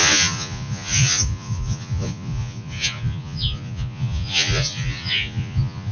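Outdoor field sounds: bursts of rustling or wind noise, loudest at the start, with a few short, high chirps falling in pitch in the second half.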